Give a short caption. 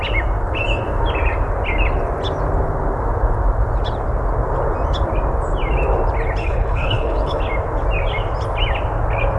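Small songbirds chirping in quick runs of short, high notes, coming in clusters on and off, over a steady low outdoor rumble.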